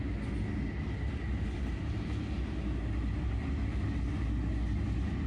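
A pair of GE C44EMi diesel-electric locomotives run close by at low speed while shunting a cut of tank cars. A steady, heavy engine rumble sits over the rolling of the cars' wheels, growing slightly louder in the first moments as the locomotives draw level.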